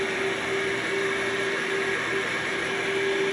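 Yonanas 902 soft-serve maker's motor running with a steady, even whine while banana is pushed down its chute with the plunger and churned out as soft serve.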